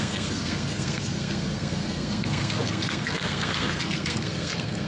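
Water lapping and trickling around a boat's hull, with scattered small splashes and ticks as a hooked smallmouth bass is played near the surface, over a faint low hum.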